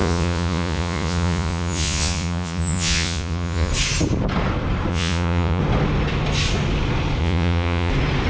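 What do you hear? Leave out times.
Freightliner Condor recycling truck's turbo diesel engine running steadily.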